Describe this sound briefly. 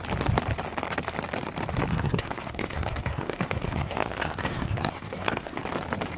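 Steady rain falling, a dense patter of drops on the surfaces around.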